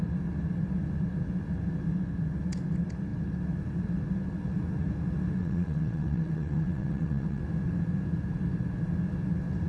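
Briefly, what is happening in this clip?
Steady low drone of a steamship's engine running under way.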